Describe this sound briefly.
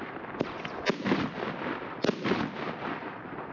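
A chain of consumer firework cakes, fused together as one 50,000-gram compound cake, firing shot after shot.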